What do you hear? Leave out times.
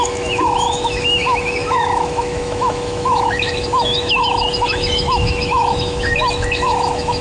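Wild birds chirping and chattering in the bush.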